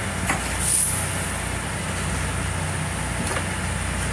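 Steady low machinery hum, with two short high-pitched hisses, one about half a second in and one near the end, and a couple of faint clicks.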